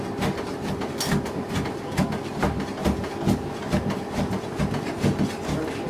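Repeated irregular knocks and clatter, a few a second, some with a heavier thump, over a steady background hum.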